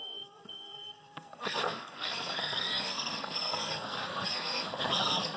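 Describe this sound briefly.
A 24-volt electric ride-on toy truck, a converted Kid Trax Dodge Ram 4x4, driving and pushing snow with its V-plow. Its motors and the plow scrape and whine unevenly as it works.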